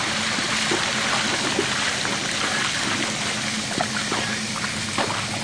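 A horse's hooves splashing faintly through shallow water and mud at a walk, with a few sharper clicks and a steady low hum underneath.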